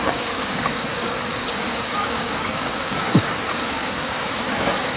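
Log campfire burning with a steady hiss and a few sharp crackling pops, the loudest a little past three seconds in.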